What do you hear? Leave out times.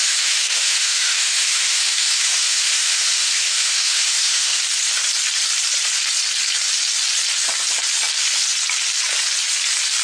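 Chopped beetroot, moong dal and onions sizzling in oil in a nonstick kadai as they are stirred: a steady frying hiss.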